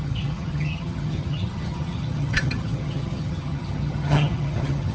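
Two knocks at a wooden chopping block, a sharp click about two and a half seconds in and a duller knock just after four seconds, over a steady low background hum.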